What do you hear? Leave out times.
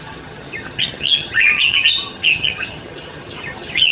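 Red-whiskered bulbul singing short bursts of quick chirpy phrases again and again, with brief pauses between.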